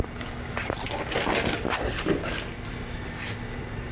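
Plastic fish shipping bags being handled, with two sharp clicks about a second apart near the start, then softer crinkling and rustling.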